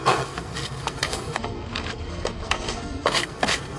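Power tool running with a steady low hum and many irregular knocks and scrapes as a hole is drilled at the bottom of a pillar.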